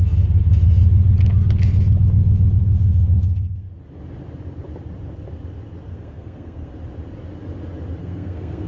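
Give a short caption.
Toyota Tundra pickup's engine running low and steady as it crawls over a rocky trail close by, getting louder as it comes nearer.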